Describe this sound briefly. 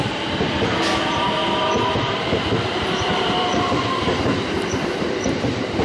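JR West commuter electric train pulling out of the station: its motors whine, rising in pitch as it speeds up, over wheel rumble and clacking on the rails.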